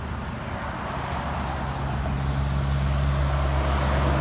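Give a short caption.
Heavy diesel trucks running past one after another, their engines steady and low.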